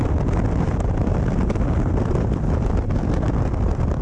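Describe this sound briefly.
Steady wind rushing over a motorcycle-mounted camera's microphone, with a Harley-Davidson Ultra Limited's V-twin engine running underneath as the bike cruises along the road.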